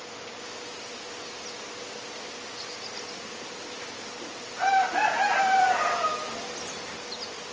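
A rooster crows once, about four and a half seconds in, a single drawn-out call of just over a second and the loudest sound here. A few faint, short high chirps from small finches come before and after it, over a steady hiss.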